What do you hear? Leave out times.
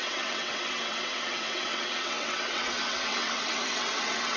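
Line boring machine's electric drive running steadily, turning the boring bar, a continuous even whirr with a low steady hum.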